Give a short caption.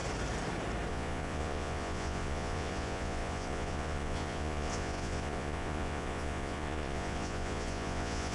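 Steady wind rumble on the microphone over a constant ship's machinery hum with a faint steady tone, on an open deck.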